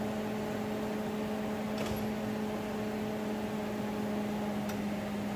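Steady mechanical hum, with a faint click about one and a half seconds in and another near the end.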